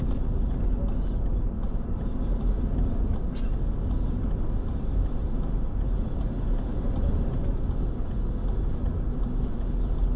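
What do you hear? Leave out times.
Car driving at a steady speed on a paved road, heard from inside the cabin: a continuous low rumble of engine and tyre noise.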